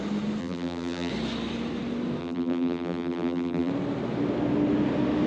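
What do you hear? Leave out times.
Road traffic passing close by: motor vehicle engines rising steadily in pitch as they accelerate, over a constant hiss of tyres on the road.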